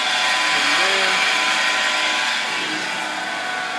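Homemade 12-inch flat lap running: its 1/2 HP Leeson electric motor and pulley drive hum steadily, mixed with the hiss of the water drip feed splashing on the spinning steel disc.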